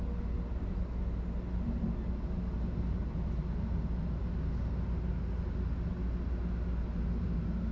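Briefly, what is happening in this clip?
Keio commuter train running at speed, a steady rumble of wheels on rail and traction motors heard from inside the car.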